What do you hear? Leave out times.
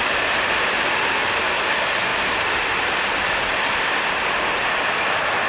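Heavy rain pouring down in a steady downpour, a dense, even hiss that holds without let-up.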